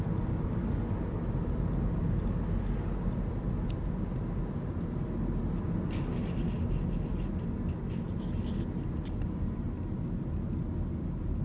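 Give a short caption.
Steady road and engine noise of a car driving along, heard from inside the cabin.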